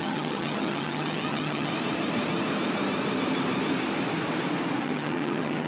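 Steady hum and hiss of a Siemens Desiro electric multiple unit (class 450/444) at the platform, a little louder around the middle.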